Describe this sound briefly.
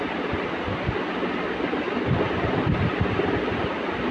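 Steady rushing background noise with a faint low hum, broken by a few soft low thumps as hands handle and smooth cloth on a carpet.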